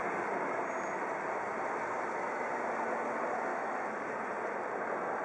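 Eurocopter EC 135 police helicopter flying overhead at low altitude: a steady, even roar.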